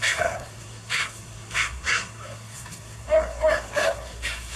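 A small dog yapping in short bursts, a few at the start and a quick run of them from about three seconds in, with sharp breathy bursts in between.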